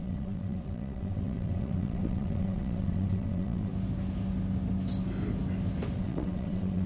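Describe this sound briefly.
Steady hum inside a passenger train carriage.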